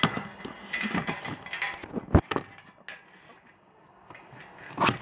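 Camera handling noise as the camera is moved and repositioned: a run of clicks, rubs and knocks, with a sharp low thump just under two and a half seconds in and another knock near the end.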